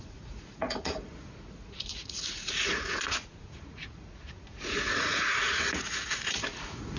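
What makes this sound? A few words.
paper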